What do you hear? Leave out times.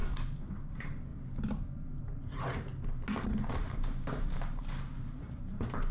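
Cardboard trading-card boxes and packs being handled on a glass counter: scattered light taps and knocks.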